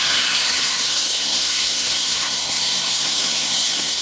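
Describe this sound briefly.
Vertical band saw running steadily and ripping a squared timber baulk into boards, a continuous loud hiss of the blade through the wood over the hum of the machine.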